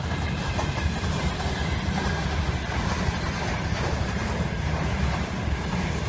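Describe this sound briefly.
Freight train of open gondola wagons rolling past, a steady, unbroken rumble and rattle of steel wheels on the rails.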